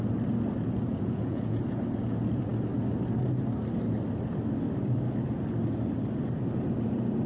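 Bass boat's outboard motor running steadily, a constant low hum under a broad rushing noise.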